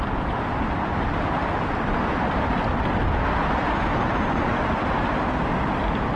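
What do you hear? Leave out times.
Steady city traffic noise: a continuous hum of road vehicles, with a heavy low rumble underneath.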